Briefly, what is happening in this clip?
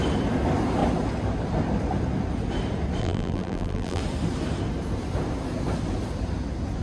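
New York City subway train running along the track.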